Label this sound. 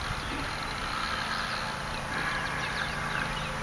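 birds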